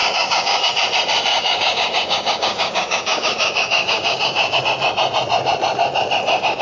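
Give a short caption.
Small garden-railway locomotive running with a train of sand-loaded hopper wagons rolling past, making a fast, even beat of mechanical clatter.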